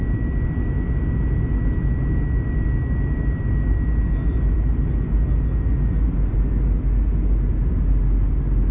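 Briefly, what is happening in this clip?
Steady, deep cabin noise of an Airbus A321-200 in flight: airflow and engines.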